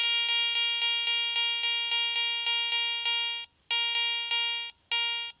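Garrett ACE 400i metal detector, fitted with a Cors Cannon search coil, giving its target tone as it detects a gold coin. The tone is a steady mid-pitched beep pulsing about four times a second. It holds for about four seconds, then comes back as two shorter bursts.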